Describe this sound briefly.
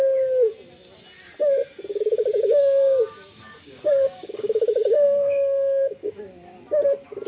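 A male Barbary dove (ringneck dove) cooing over and over, about six calls.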